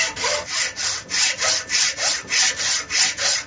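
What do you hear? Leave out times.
Hand work on hardwood in a vise, in three parts.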